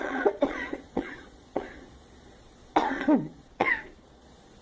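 A woman coughing in two fits: a run of sharp coughs in the first two seconds, then a couple more around three to four seconds in.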